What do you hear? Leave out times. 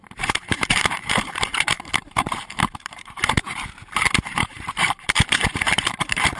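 Dense, irregular knocking and rattling from a loosely secured GoPro Hero2 camera strapped to a running Doberman, jolted with each stride, mixed with the dog's footfalls.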